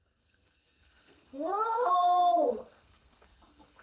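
A single drawn-out vocal call, rising then falling in pitch, lasting just over a second.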